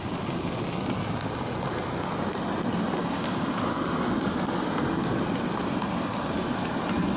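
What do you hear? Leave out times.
N-gauge model trains running on TOMIX canted track.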